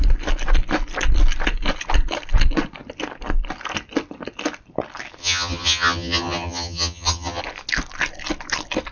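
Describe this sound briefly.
Close-miked eating sounds: crunching bites into fried food and wet chewing of spicy tteokbokki, a steady run of crackles and mouth clicks.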